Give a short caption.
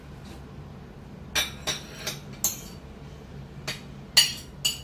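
Ceramic plates and utensils clinking on a kitchen counter as food is moved onto a small plate, in scattered sharp clinks.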